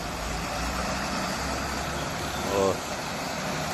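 Steady low rumble of road traffic: vehicle engines on the road, with motorcycles passing. A short burst of a person's voice cuts in just under three seconds in.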